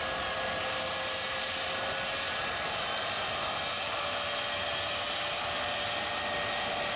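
Jet dragsters' turbine engines running steadily at the starting line: a loud, constant rush with a steady high-pitched whine on top.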